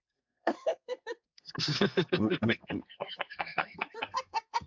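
Laughter over a video call: after a short pause, a voice breaks into a run of short, quick bursts of laughing, about four a second, mixed with some voiced sounds.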